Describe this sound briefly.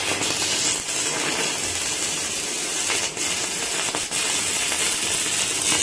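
Stick (MMA) welding arc from a Welding World MMA-245 GS DC inverter welder, run with a No. 12 electrode on a thick steel shaft: a few short scratches and sputters as the rod is struck.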